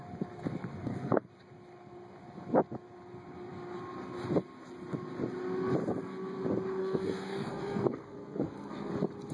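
A steady engine hum, its pitch rising slightly through the middle, with irregular footsteps on the forest floor.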